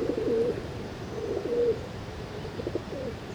Sound effects > Animals
250629 08h10 Quai Choiseul - Pigeons
Subject : Recording the pigeons over the ledge of Quai Choiseul. Date YMD : 2025 June 29 Morning 08h10 Location : Albi 81000 Tarn Occitanie France. Sennheiser MKE600 with stock windcover P48, no filter. Weather : Sunny no wind/cloud. Processing : Trimmed in Audacity. Notes : There’s “Pause Guitare” being installed. So you may hear construction work in the background. Funnily enough a lady stopped a few meters away and contemplated the view as I was recording. It's probable that without my presence, she wouldn't have stopped to contemplate the view. I also had the competitive monkey brain to think "I must out contemplate the moment" and waited for her to pass by before stopping the recording lol. Tips : With the handheld nature of it all. You may want to add a HPF even if only 30-40hz.